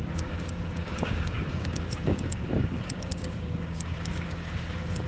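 Steady low diesel machinery hum of a moored cargo ship and its scrap-handling crane, with a thin steady tone above it and faint sharp clicks scattered throughout.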